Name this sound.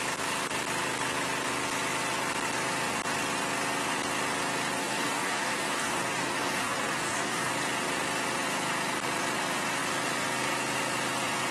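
dragster engine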